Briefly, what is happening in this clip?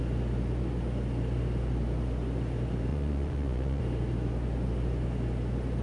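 Steady low mechanical hum with a faint even hiss, unchanging throughout: the drone of running equipment or ventilation in the room.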